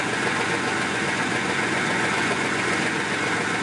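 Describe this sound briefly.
GE U23B diesel-electric locomotive's 12-cylinder FDL engine running steadily at heavy load during a self-load test, its output burned off on the load box.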